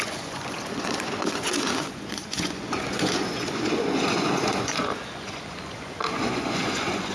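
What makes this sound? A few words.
paddle splash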